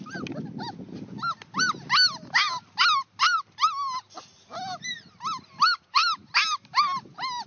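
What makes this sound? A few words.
puppy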